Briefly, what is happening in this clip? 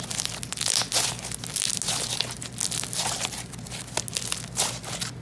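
Peachybbies Aurora jelly cube slime being stretched, folded and squeezed by hand, giving irregular sticky crackles and small pops, in denser clusters now and then.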